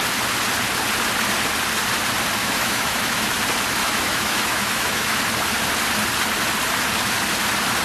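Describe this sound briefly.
Fountain water splashing steadily into its basin, falling from a raised bowl and a ring of small arching jets.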